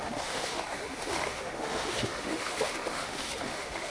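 Bare feet splashing and sloshing through shallow muddy water, several wading steps in irregular succession.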